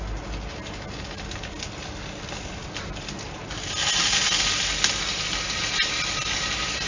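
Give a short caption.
Barbecue glaze sizzling as it is brushed onto a rotisserie turkey crown over a hot charcoal kettle grill.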